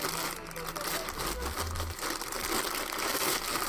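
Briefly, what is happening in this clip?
A parcel being torn open by hand, its packaging crinkling and rustling throughout with a few sharper rips.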